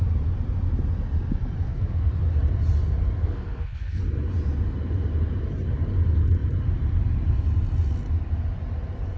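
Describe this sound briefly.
Steady low rumble of a car driving along a road.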